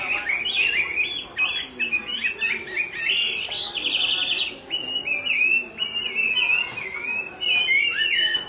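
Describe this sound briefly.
Chinese hwamei singing: a fast, varied stream of high sweeping notes and short trills.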